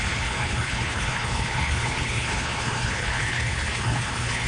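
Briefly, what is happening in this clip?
Handheld electric heat gun running, a steady blowing noise with a low hum, as it heats vinyl stripe film to soften it for working around an edge.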